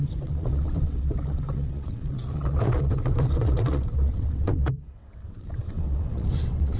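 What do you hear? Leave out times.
Wind buffeting an action-camera microphone on a kayak at sea, a loud low rumble with scattered knocks from handling the fishing gear and the fish.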